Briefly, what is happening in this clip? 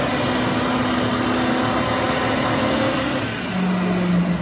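Boxford Model A/AUD metal lathe running under its built-in variable-frequency drive, the spindle and chuck turning fast with a steady mechanical whir of headstock gearing.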